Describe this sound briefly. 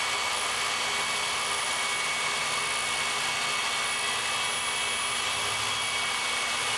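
Corded electric drill running steadily, spinning a balsa stick as it is fed through a handmade dowel cutter.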